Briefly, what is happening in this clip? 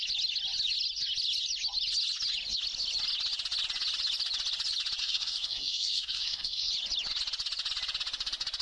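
A flock of Eurasian tree sparrows chirping continuously, many high chirps overlapping into a dense chatter.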